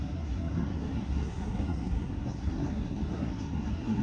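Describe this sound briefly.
Electric commuter train running along the track, heard from the front cab: a steady low rumble of wheels on rail.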